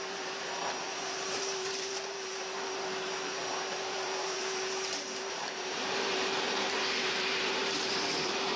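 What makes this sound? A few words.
vacuum cleaner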